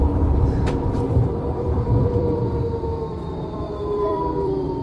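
Tram running, heard from inside the car: a steady low rumble of wheels on rails, with whining tones that slowly fall in pitch. A single sharp click about a second in.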